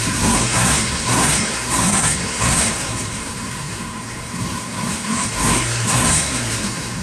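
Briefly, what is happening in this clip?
Rotax aircraft engine in an amphibious 6x6 running.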